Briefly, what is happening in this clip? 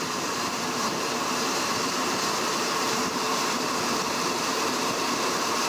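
Cimbria Moduflex loading chute outloading dry bulk dolomite into a truck.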